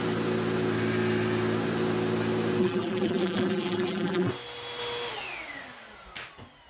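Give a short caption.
Shop vacuum running steadily through its hose.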